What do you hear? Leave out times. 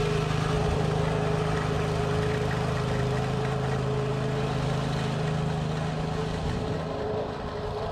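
Briggs & Stratton 3 hp single-cylinder engine on a Toro Power Handle reel mower running steadily while it drives the self-propelled mower.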